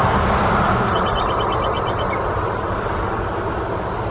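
Steady outdoor background rush, with a small bird's short, rapid trill of high notes starting about a second in.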